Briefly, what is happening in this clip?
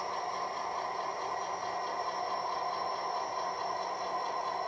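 Model train running.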